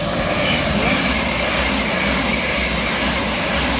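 Electric passenger train passing through the station at speed on the near track: a loud, steady rush of wheels on rails with a low rumble, building in the first half second.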